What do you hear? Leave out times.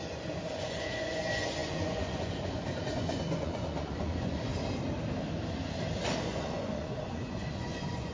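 Double-stack intermodal container train rolling past: steel wheels rumbling and clacking over the rails, with a faint wheel squeal.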